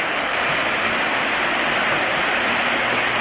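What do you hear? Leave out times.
Small waterfall pouring steadily over a rock ledge into a pond, a constant rushing splash.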